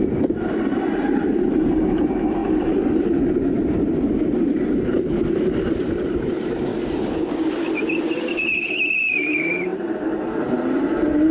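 Crazy Cart drift cart with a brushless electric motor driving on pavement, giving a steady rough hum. About seven and a half seconds in, a high tyre squeal lasts about two seconds as the cart slides, and near the end the motor's whine rises in pitch as it speeds up.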